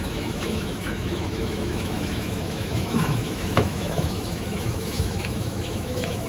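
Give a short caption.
Water running steadily from a tap.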